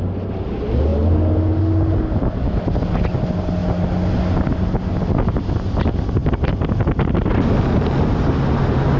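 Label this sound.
outboard motor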